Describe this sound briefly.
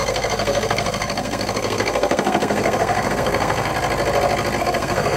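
Milling machine's long-series end mill cutting across a cast-iron vise body.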